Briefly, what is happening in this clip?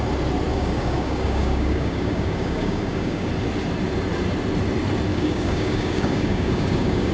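Russian Railways passenger coaches rolling slowly along the station track, wheels clattering on the rails, the sound growing steadily louder.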